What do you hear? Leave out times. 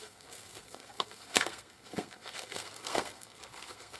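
Panini Prizm Fast Break trading-card pack wrappers being torn open and crinkled by hand: irregular sharp crackles.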